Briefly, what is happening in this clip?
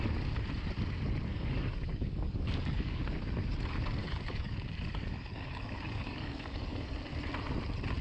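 Wind rushing over the microphone while a mountain bike descends a dirt and gravel trail, with the rumble of its tyres rolling over the rough ground.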